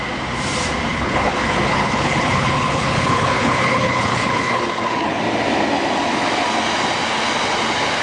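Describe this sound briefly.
A Class 66 diesel freight locomotive, with its two-stroke V12, approaches and passes with a steady engine whine that grows louder.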